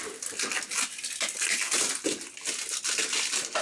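Plastic wrapping on sealed trading-card boxes and packs crinkling as it is handled and unwrapped, an irregular run of crackles and rustles.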